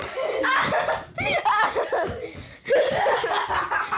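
Children's voices laughing and calling out excitedly, high-pitched and loud.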